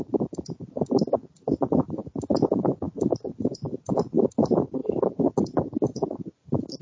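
Rapid clicking and tapping at a computer, heard as a dense run of dull thumps, about ten a second, with fainter sharp ticks above them.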